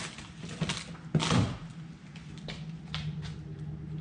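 Cardboard boxes and packaging being handled while parts are unpacked: a string of sharp knocks and rustles, the loudest thud about one and a half seconds in.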